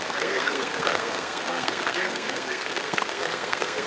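Steady rain falling on a football pitch and stadium stands, with distant shouting voices and a couple of sharp knocks of footballs being struck.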